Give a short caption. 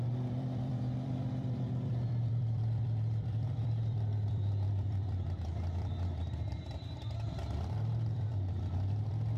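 Supercharged V8 of a 1400 hp Chevy Camaro drag car running loudly at a steady idle.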